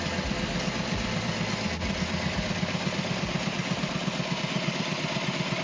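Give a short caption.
Sailrite sewing machine stitching a hem in sail-cover canvas.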